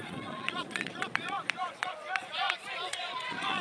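Voices calling and shouting across an outdoor soccer field during play, too distant to make out words, with several sharp knocks scattered through; one of the sharpest comes about three seconds in.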